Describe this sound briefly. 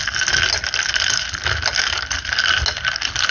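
Bar spoon stirring ice in a glass of vodka tonic: a fast, busy run of clinks and rattling ice against the glass, with the glass ringing.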